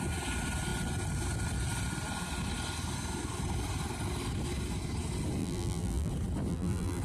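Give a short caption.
Eurocopter EC135 air-ambulance helicopter running on the ground, its turbines and rotor making a loud, steady noise.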